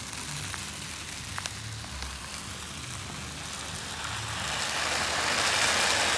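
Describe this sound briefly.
Dry broken rice poured from a pouch into a plastic tub.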